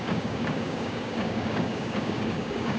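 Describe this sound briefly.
Amada Vipros 358 King turret punch press running: a steady machine hum and clatter with faint, irregular clicks through it.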